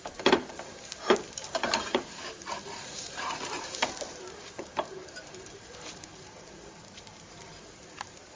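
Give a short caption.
Oil sizzling under a masala dosa on a hot tawa, with a steel spatula scraping and knocking on the pan as the dosa is folded.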